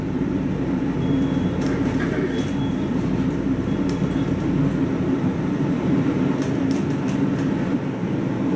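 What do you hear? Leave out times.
Glass elevator car travelling down: a steady low hum and rumble of the ride.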